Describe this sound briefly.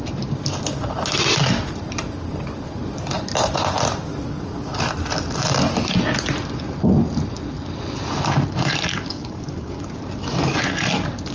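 Knife cutting a fillet off a crappie on a plastic cutting board.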